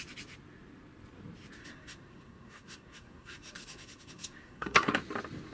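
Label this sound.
file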